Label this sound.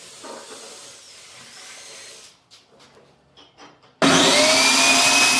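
electric motor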